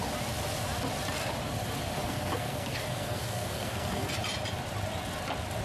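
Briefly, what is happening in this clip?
Fried noodles sizzling on a flat steel griddle with a steady hiss while a metal spatula tosses and scrapes them, with a few sharp scrapes and clinks of the spatula on the steel.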